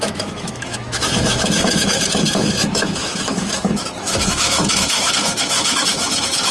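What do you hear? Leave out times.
Metal brush scraping and scrubbing burnt-on pellet buildup out of a Ninja Woodfire grill's pellet box, in quick irregular strokes.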